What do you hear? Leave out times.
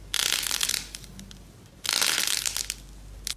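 Crisp crackling crunches as fingers squeeze a hard-shelled black ball and crack its coating apart.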